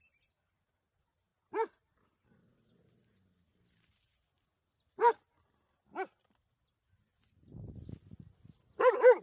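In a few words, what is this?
dog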